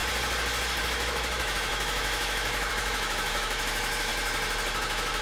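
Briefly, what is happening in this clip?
Sosa Metalworks Shape-O-Matic helve power hammer running steadily, its ram pounding rapidly on a sheet metal disc as the edge is stack-shrunk into a bowl.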